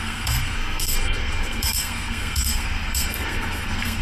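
Scattered clicks of a computer mouse and keyboard, about seven sharp clicks at irregular intervals, over a steady low hum.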